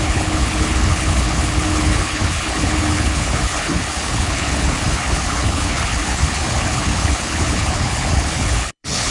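Small artificial garden waterfall pouring over a rock wall into a lily pond: a steady rush of falling water with a low rumble underneath. It cuts out for an instant about eight and a half seconds in.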